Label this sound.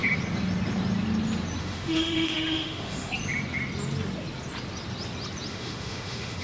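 bird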